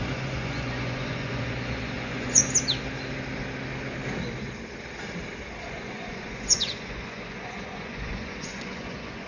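A bird calling twice, each call a short high chirp sweeping downward, about two and a half and six and a half seconds in. Under it a steady low hum runs and stops about halfway through.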